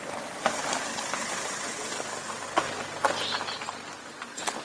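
Opel compact SUV driving slowly past on a dirt track: tyres rolling over the dirt and a low engine hum, dying away near the end. Footsteps on the dirt tick along with it.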